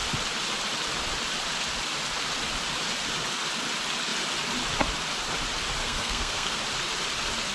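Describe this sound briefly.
Thin, multi-tiered waterfall spilling down a rock face into a rocky pool: a steady, even rushing hiss of falling water, with a few brief low thumps now and then.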